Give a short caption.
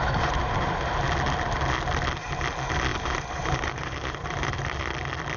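Steady rushing wind and road noise from riding at speed in a road bicycle race, loud and unbroken, with a low rumble underneath.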